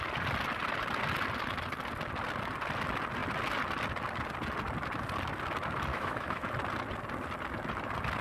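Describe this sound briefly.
Speedboat under way: the outboard engine running steadily at cruising speed under a constant rush of water against the hull and wind.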